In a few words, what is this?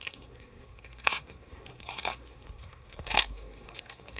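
snack wrapper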